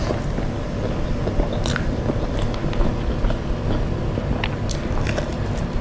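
Close-miked mouth sounds of chewing a handful of rice, with scattered sharp wet clicks, then a bite into a fried pakora near the end.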